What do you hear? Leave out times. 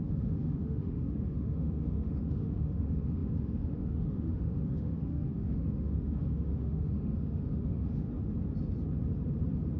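Steady, even low rumble inside the passenger cabin of an Airbus A321-211: the drone of its CFM56-5B engines and the airflow around the fuselage, as heard from a window seat.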